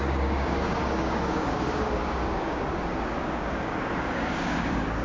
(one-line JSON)
{"title": "Meljska cesta, Maribor, Slovenia - corners for one minute", "date": "2012-08-20 18:59:00", "description": "one minute for this corner: Meljska cesta", "latitude": "46.56", "longitude": "15.66", "altitude": "269", "timezone": "Europe/Ljubljana"}